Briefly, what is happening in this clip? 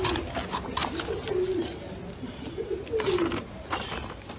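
A pigeon cooing.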